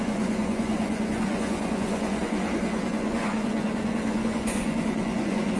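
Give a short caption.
Passenger train running along the track, heard from the rear car.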